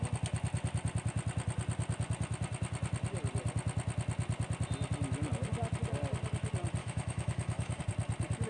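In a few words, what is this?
engine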